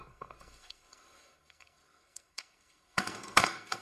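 Light metallic clicks from a cordless impact wrench and its socket being handled. About three seconds in comes a short, loud metal clatter lasting under a second, with one sharp hit in it.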